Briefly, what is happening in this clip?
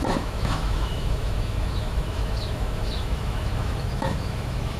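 Tennis ball knocks.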